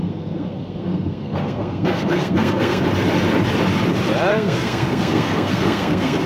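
Automatic car wash's rotating brushes scrubbing and slapping against the car's side and windows amid spraying water, heard from inside the cabin. The rushing noise grows louder about one and a half seconds in as a brush reaches the door.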